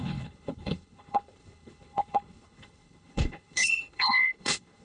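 Scattered sharp clicks and knocks of dry kibble and hard plastic as a cat works at a plastic cat-food maze, with a louder knock about three and a half seconds in. Just after it come a few short, clean high beeping tones, and another knock near the end.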